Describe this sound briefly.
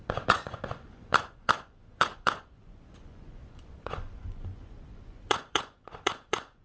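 Handgun shots fired in quick strings of two to six, string after string.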